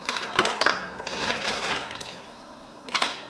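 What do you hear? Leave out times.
Shells of mussels and clams clicking and clattering against each other, against a plastic bowl and against an aluminium stockpot as they are handled and arranged in the pot. The clicks come in an irregular run of sharp clicks and small clatters.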